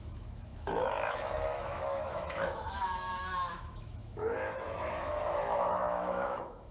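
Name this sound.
sea lion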